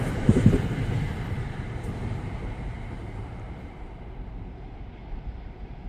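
A passing train's wheels clacking over rail joints just under half a second in, then the train's rumble fading steadily as it moves away.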